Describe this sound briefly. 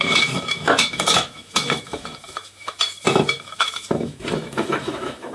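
Small metal hardware clinking and rattling on a square metal tube as bolts, washers and nuts are fitted and tightened with a nut driver and spanner.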